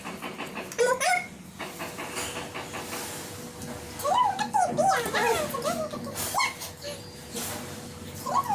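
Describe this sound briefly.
Young children's high-pitched voices: short squeals, exclamations and giggles in bursts.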